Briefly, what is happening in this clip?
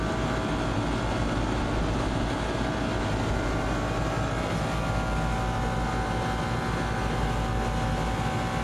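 Carrier Gemini split-system outdoor unit running, its two three-blade fans turning: a steady whir of moving air and motor hum with a few steady whining tones.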